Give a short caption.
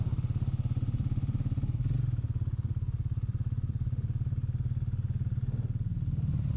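Motorcycle engine running steadily under way, heard from on board the bike.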